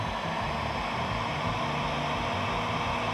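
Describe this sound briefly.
Porter-Cable heat gun running on its high setting, heating a solder sleeve.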